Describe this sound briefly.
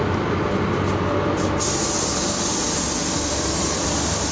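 Compressed-air gravity-feed spray gun hissing steadily as it sprays paint onto a car body panel.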